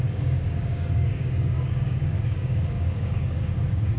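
A steady, low engine drone with no break.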